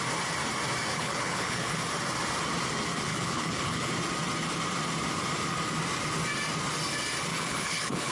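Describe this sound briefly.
Machinery running with a steady, loud hiss.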